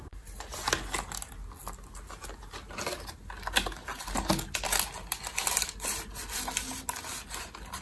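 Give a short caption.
Packaging being crinkled and torn open.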